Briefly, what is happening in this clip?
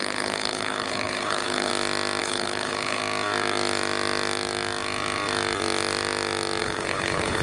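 A two-stroke brush cutter engine with an expansion-chamber exhaust, running while it cuts grass.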